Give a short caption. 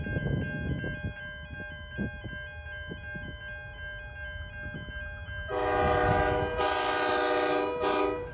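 93 class diesel locomotive approaching a level crossing at speed, with the crossing's warning bells ringing steadily throughout over the rumble of the train.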